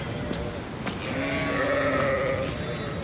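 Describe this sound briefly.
Zwartbles sheep bleating.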